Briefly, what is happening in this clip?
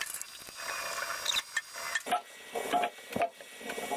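Precision Matthews 1440TL lathe running with a steady high whine while taking a cut on a 4140 steel hub.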